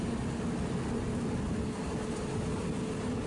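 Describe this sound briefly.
A bus's engine and road noise heard from inside the passenger cabin while it drives along: a loud, steady drone with a steady whine running over it.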